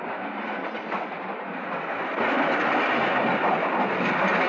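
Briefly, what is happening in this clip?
A train rushing past.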